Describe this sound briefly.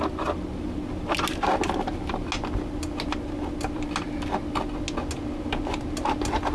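Scattered small clicks, taps and light rattles of hands fumbling to plug a TV's power cord into its outlet, over a steady low hum.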